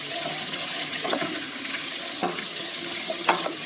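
Julienned zucchini, carrot and yellow pepper strips sizzling in a stainless steel frying pan while being stirred with a wooden spoon. The spoon knocks against the pan three times.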